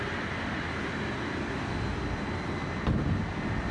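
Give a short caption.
Snack pellet production line machinery running with a steady mechanical noise.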